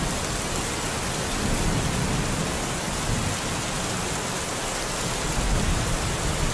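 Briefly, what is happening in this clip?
Steady heavy rain falling.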